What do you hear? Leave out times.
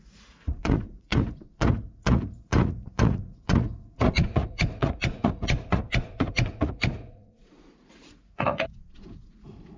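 Mallet tapping a new end cap into the nylon bushing at a Honda TRX 500 ATV's suspension arm pivot.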